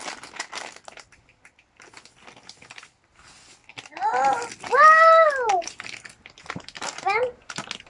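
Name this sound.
snack bag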